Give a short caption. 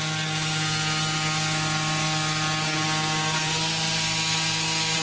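DIY benchtop CNC machine running its first cut in 5 mm foam board.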